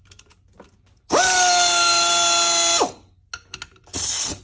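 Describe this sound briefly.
Air ratchet running the screw of a valve spring compressor back off on an LS cylinder head, releasing the valve springs. It is a steady whine with hiss.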